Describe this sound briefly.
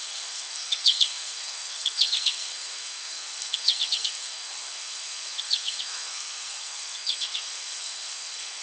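Outdoor nature ambience: a steady high insect drone.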